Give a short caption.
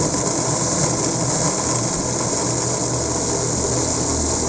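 Electric countertop blender running steadily at one even pitch, pureeing a thick mash of figs with a little added water.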